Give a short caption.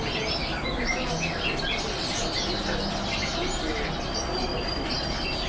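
Birds chirping and twittering indoors, many short high calls scattered throughout.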